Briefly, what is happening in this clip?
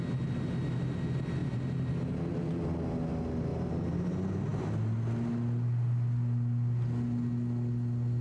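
ATR 42-600's twin Pratt & Whitney PW127 turboprop engines and propellers heard from the cabin, a steady low drone.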